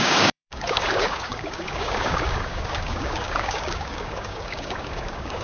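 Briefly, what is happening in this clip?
Skógafoss waterfall, a large river falling over a cliff, giving a loud steady rush of water.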